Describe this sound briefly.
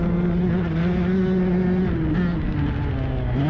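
Husqvarna 125 cc dirt bike engine ridden hard, the engine note climbing under throttle and dropping off several times, with quick drops and blips between the long pulls.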